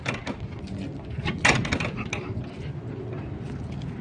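A small black slatted gate rattling and knocking a few times as a dog tugs at it to pull it open, the loudest knocks about one and a half seconds in.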